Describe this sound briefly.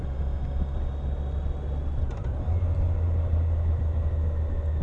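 Motorcycle riding at a steady speed: engine and wind noise, with a faint whine that slowly rises and falls in pitch.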